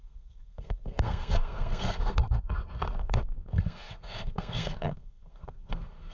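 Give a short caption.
Handling noise on a body-worn camera: scraping and rubbing against the microphone.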